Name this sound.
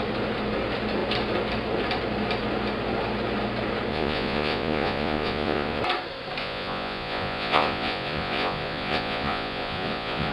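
kinetic sculpture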